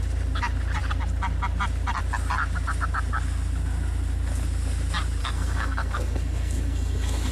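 Greylag geese calling in runs of short, rapid honks: a long run starting about half a second in, and a shorter one a little past the middle.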